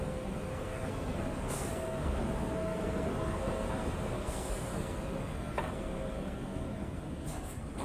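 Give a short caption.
SBB Ce 6/8 II 'Crocodile' electric locomotive rolling slowly past at close range with a steady running hum. The sound swells as it passes.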